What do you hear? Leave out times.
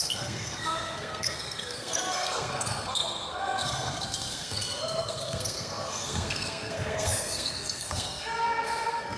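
Sounds of a basketball game in a large hall: a ball bouncing on the court as sharp thuds, and players calling out, all with the hall's echo.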